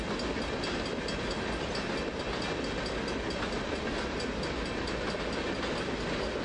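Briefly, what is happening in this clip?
Freight train passing.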